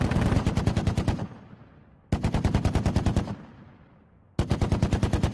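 Browning M2 .50 calibre heavy machine gun firing three short bursts of automatic fire, each a rapid, even string of shots lasting a second or so. A long echo dies away after each burst.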